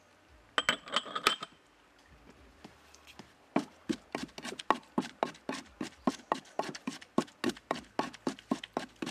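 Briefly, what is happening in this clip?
Wooden pestle pounding chili, garlic and herbs in a wooden mortar.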